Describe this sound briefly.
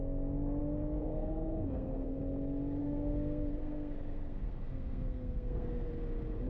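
Toyota MK5 Supra engine pulling hard on a race track, its note climbing steadily.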